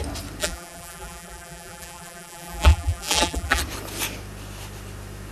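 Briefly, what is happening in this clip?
Light handling of craft materials.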